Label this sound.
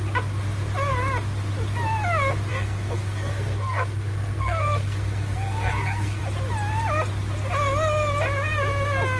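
puppy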